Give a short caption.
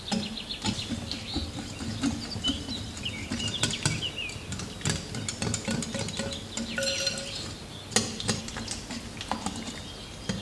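Kitchen utensils knocking, scraping and clinking against dishes at an uneven pace.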